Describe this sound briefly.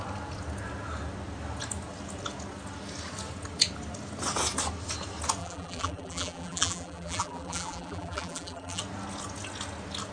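Close-miked eating: chewing and wet mouth clicks while eating fish curry and rice by hand, with fingers squishing and mixing the rice on the plate. The sharp clicks come irregularly, over a steady low hum.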